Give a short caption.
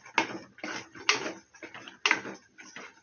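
A spoon stirring and scraping in a clay pot of mango thokku.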